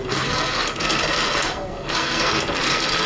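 Black rotary telephone being dialled: the dial is turned and runs back with a rapid whirring clicking, in about three runs with short pauses between.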